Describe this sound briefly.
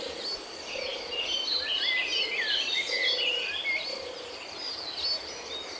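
Outdoor ambience: a steady high-pitched insect drone with many birds chirping over it, in short rising and falling calls throughout.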